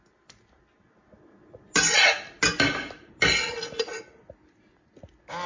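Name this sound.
frying pan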